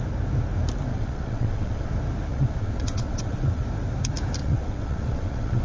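2000 Toyota Avalon's V6 idling under full accessory load, with the climate blower running, heard from inside the cabin as a steady low rumble. There is no belt squeal: the AC/alternator belt has just been tightened. A few light clicks come from the climate-control knobs.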